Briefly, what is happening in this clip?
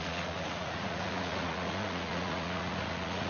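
Ocean surf washing in steadily on a sandy beach, small waves breaking and foam rushing up the shore. A low held drone sits underneath and shifts pitch a couple of times.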